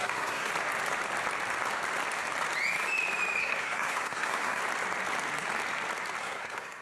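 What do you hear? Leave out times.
Audience applauding.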